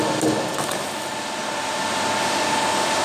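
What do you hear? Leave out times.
Steady mechanical hum with several steady tones, from running machinery.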